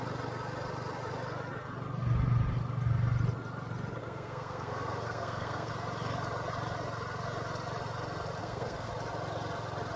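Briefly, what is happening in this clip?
A motor running steadily.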